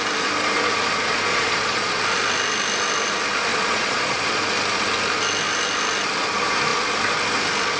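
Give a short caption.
Hammer tapping a steel knife blade on an anvil in quick bursts of light strikes, some leaving a high ring.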